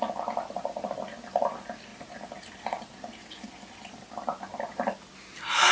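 Air blown through a paper straw into soapy water in a glass: an irregular bubbling gurgle as foam builds up. About five and a half seconds in comes a loud breath, lasting under a second, which is the loudest sound.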